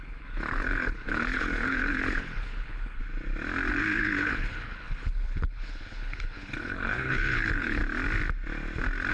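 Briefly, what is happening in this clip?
2020 KTM 350 XC-F's single-cylinder four-stroke engine revving up and falling off again and again as the bike is ridden hard through the gears on a dirt trail. Knocks and clatter from the bike over the rough ground run under the engine.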